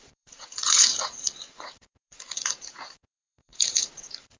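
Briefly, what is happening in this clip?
Crisp crackling and crunching in about six short bursts.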